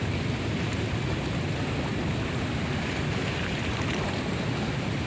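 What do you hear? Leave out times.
Steady rush of fast-flowing river water spilling from a dam's open sluice gates.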